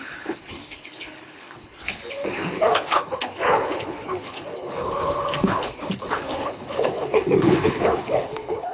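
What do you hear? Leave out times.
Chickens clucking in the nesting boxes, with light knocks and rustles of eggs being picked up from the straw bedding.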